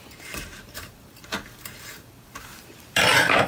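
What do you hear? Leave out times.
A wool batt being worked loose and peeled off the large drum of a drum carder by hand. Scraping and rustling of fibre dragging against the carding cloth.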